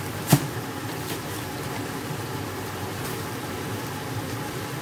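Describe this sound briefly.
Chicken feet simmering in a sauce in an open pot on the stove: a steady low bubbling hiss.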